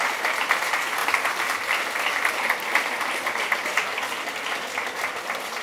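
Audience applauding, a dense patter of many hands clapping that slowly dies down near the end.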